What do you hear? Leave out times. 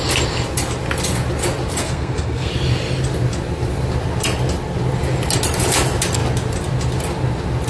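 Scattered light clicks and taps at irregular intervals.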